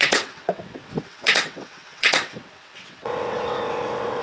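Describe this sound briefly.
A few soft knocks.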